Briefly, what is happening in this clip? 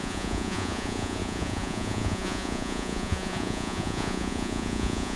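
Piper PA-28-140 Cherokee's Lycoming O-320 air-cooled four-cylinder engine idling steadily just after start, propeller turning.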